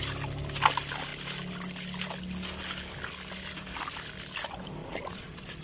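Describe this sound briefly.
Hands sloshing and squeezing through gritty muddy water in a basin, in repeated splashy strokes.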